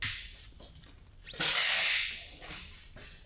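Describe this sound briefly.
Light clicks and scrapes of a motorcycle front-fork cap being unscrewed and worked off the fork tube.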